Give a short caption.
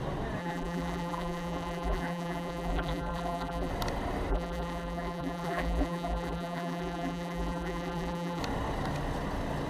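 Steady street din around a parked Renault Camiva fire truck: a vehicle engine running steadily, with people talking nearby. No siren is sounding.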